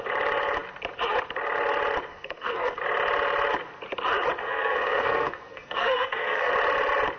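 A telephone number being dialled on a rotary dial: about six bursts of dial whirring, each a different length as the dial runs back after each digit, stopping near the end.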